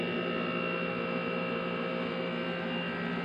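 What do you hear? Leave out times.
Window-type air conditioner running: a steady hum with several steady tones layered over it.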